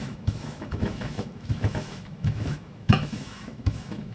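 Hands pressing and smoothing a freshly glued paper image flat on a desk: soft paper rustling and sliding, with a few light knocks, the clearest about three seconds in.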